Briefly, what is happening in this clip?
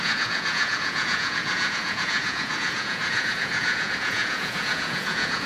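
Märklin H0 model trains running on the layout's track: a steady rolling whir of small wheels and motors with a few faint clicks.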